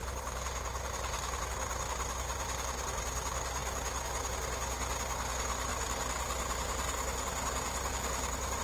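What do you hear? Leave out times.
Shantui SD22 crawler bulldozer's diesel engine running steadily under load as it pushes a blade full of dirt.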